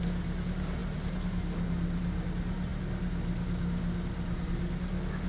Zhongxing Rd., Fangliao Township - Late night street
Night outside the convenience store, Late night street, Traffic sound, Truck unloading, Truck unloading
Pingtung County, Taiwan, March 2018